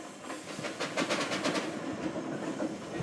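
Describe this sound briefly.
1921 Kelly Springfield steam roller's steam engine hissing steam as it is worked.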